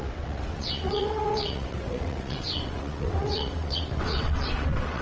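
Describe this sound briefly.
Small birds chirping, short high falling chirps in quick runs of two or three.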